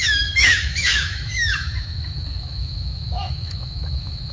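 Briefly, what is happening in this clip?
Steady high trilling of crickets in a night-time insect chorus.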